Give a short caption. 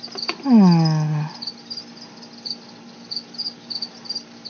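Crickets chirping.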